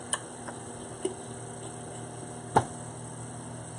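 A pause with a steady low electrical hum and a few faint clicks; the sharpest click comes about three-quarters of the way through.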